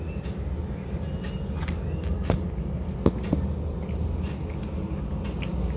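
A cat eating wet mackerel-and-tuna food and dry kibble from a plastic tray: a run of small chewing and crunching clicks, a few sharper ones around the middle, over a steady low hum.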